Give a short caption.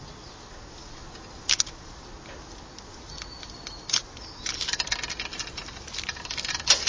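Great tit pecking at peanuts in an aluminium-foil tray on a corrugated roof sheet.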